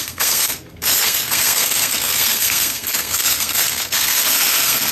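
Clear plastic bag crinkling and rustling as a wrapped camera lens is handled and worked out of it, with a short lull about a second in.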